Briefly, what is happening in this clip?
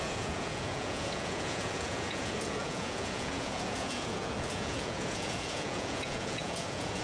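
Steady mechanical rumble of radio-controlled model trucks and a model wheel loader working, mixed with the hubbub of a crowded exhibition hall, with scattered light clicks.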